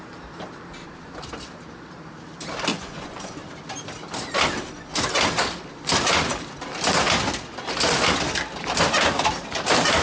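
Lowrider car hopping on its hydraulic suspension: repeated bouncing and clanking, about one a second, starting some two and a half seconds in and growing louder.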